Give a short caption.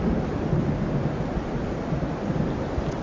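Steady rain and ocean surf.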